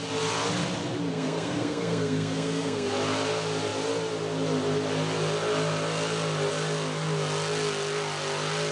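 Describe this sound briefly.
Modified mud racing truck engines running hard at high revs.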